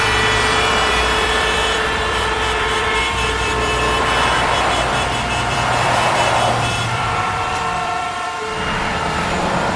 Viggiù VA, Italia - traffic jam
viggiu beautiful city